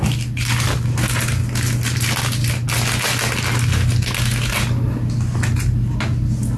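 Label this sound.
plastic bag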